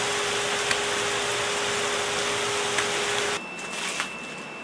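Steady rushing noise with a low hum and two light clicks. About three and a half seconds in it cuts off abruptly, leaving a quieter background with a steady high whine and a few faint ticks.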